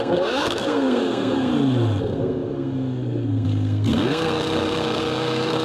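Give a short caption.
Audi R8 GT's V10 engine, with a titanium valved exhaust and free-flow equal-length headers, idling high just after starting.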